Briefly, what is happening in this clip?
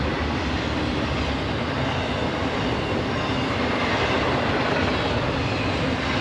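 Cars of a passing intermodal freight train, double-stack container cars and trailer-carrying flatcars, rolling by steadily. Steel wheels on the rails make a continuous rumble and rattle.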